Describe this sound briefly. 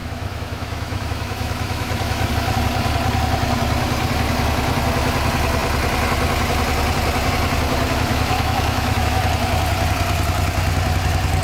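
Suzuki SV650's 645 cc V-twin engine idling steadily.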